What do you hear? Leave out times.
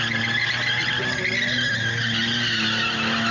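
Holden VS Calais engine held at high revs during a burnout, with the rear tyres spinning and squealing against the pavement.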